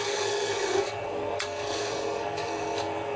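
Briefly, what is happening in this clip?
Wood lathe running while a hand-held turning tool cuts a tenon into a spinning myrtlewood blank: a steady scraping hiss of the cut over the motor's hum, easing off briefly a few times.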